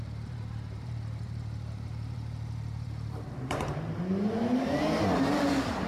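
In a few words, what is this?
sports car engine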